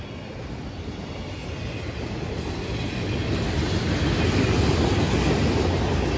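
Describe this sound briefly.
Freight cars of a Florida East Coast Railway train rolling past: autoracks, open hoppers and tank cars, their steel wheels rumbling on the rails.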